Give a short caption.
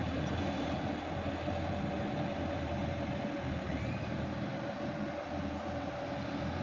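Sonalika DI-50 RX tractor's diesel engine running steadily as it works a rotary tiller through a flooded, muddy paddy field.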